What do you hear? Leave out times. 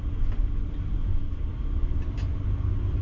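Coach's diesel engine running, heard from inside the cabin: a steady low rumble with a faint hum and scattered small clicks and knocks.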